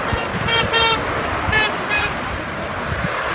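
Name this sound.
car horn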